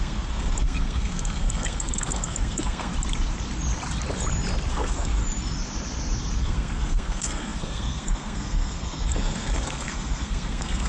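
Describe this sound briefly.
Wind buffeting a body-worn camera's microphone at the water's edge, a steady low rumble over a wash of lapping, rippling water, with scattered small clicks.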